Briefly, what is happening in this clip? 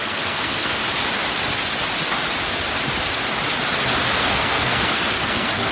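Heavy rain pouring down in strong wind: a dense, steady hiss of rain.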